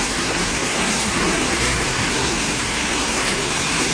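Rainwater leaking through a station roof, streaming and splashing onto the tiled platform floor with a steady, even hiss of heavy rain.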